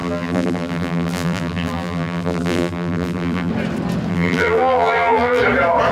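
Background voices and murmur over a low steady hum, then a man's voice, loud and close, from about four and a half seconds in.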